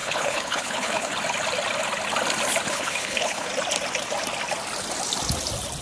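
Small snowbound creek running over rocks, a steady light rush of water. Near the end a low rumble comes in under it.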